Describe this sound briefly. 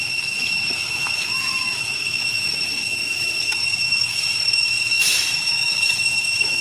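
Outdoor ambience: a steady high-pitched insect whine.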